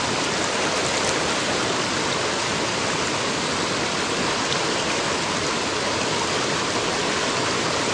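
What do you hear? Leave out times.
Rushing mountain stream: water running over rocks in riffles and small cascades, a loud, steady rush.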